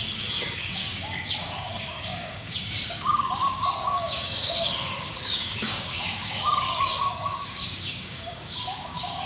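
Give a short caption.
Several birds singing at once: short trilled notes repeated again and again, lower whistled notes that rise and fall, and a steady layer of high chirping.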